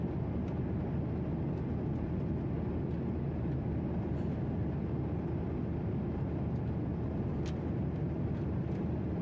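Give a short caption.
Steady cabin noise inside a Boeing 737-800 airliner: its CFM56-7B turbofan engines and the airflow make a loud, even, low hum that does not rise or fall.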